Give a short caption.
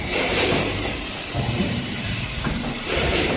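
Automatic bottle filling and capping machine running: steady mechanical noise with short bursts of air hiss.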